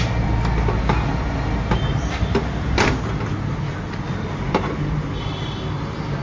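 Steady low rumble of road traffic, with a few sharp clicks scattered through it, the loudest about three seconds in.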